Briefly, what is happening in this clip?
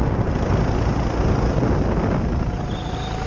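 Go-kart running at speed around a track, its motor note rising slowly in pitch several times as it accelerates out of corners, over a heavy rumble of wind on the onboard camera's microphone.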